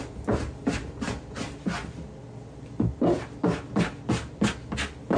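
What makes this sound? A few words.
dough scraper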